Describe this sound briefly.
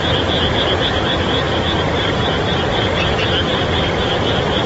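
A dense chorus of many frogs calling from a flooded rice paddy.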